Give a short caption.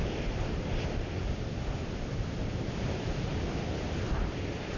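Storm wind buffeting the microphone in gusts over the rush of a rough, breaking sea.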